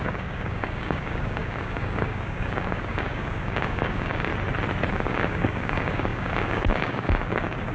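Crackle and hiss of a worn 1940s optical film soundtrack over a steady low hum, with scattered clicks and two sharp pops about half a second apart some six and a half seconds in.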